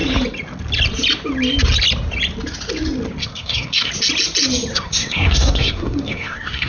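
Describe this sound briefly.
A flock of budgerigars chattering and warbling in busy, overlapping chirps.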